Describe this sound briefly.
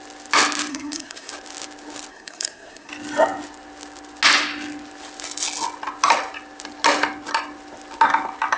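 Metal spatula scraping and clinking against a glass baking dish as slices of a baked bread bake are cut and lifted.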